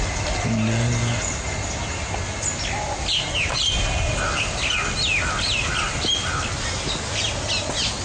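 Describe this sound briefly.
Several small birds chirping and calling outdoors.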